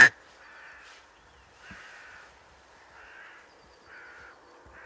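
Crows cawing: a loud caw ends right at the start, followed by a series of faint, short caws about once a second.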